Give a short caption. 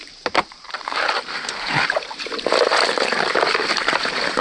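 Water splashing and sloshing as a plastic classifier sieve over a gold pan is shaken and swirled in shallow creek water, washing a gravel sample through the screen.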